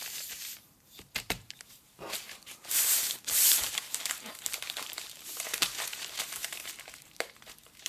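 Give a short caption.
Plastic poly mailer bag crinkling and rustling in the hands as it is held and turned over, with many sharp crackles.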